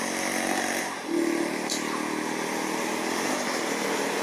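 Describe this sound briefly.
A motor engine running steadily, like a motorcycle idling or ticking over.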